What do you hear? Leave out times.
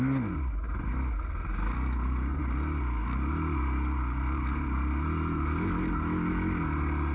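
Dirt bike engine under way on a trail ride.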